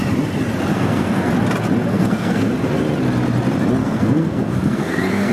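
Motorcycle engines running in a steady low rumble, with a crowd's voices mixed in.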